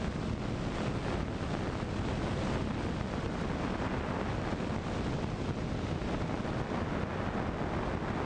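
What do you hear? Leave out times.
Rainbow Aircraft Cheetah light aircraft's engine and propeller running steadily in flight, mixed with heavy wind rush on a microphone mounted outside the cabin.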